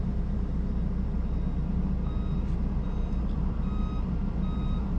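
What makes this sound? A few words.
reversing alarm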